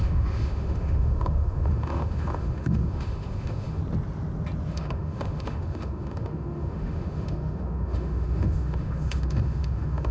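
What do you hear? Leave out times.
Steady low rumble of wind on the microphone with water against a kayak hull, with scattered faint clicks.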